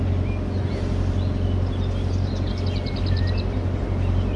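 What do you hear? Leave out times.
Canal boat's inboard engine running steadily at cruising speed, a constant low drone, with birds singing along the banks throughout.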